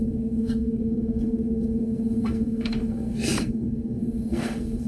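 A steady low electrical hum, with a few faint clicks and two brief rustles, about three and a half and four and a half seconds in, as the wiring of an RC crawler chassis is handled.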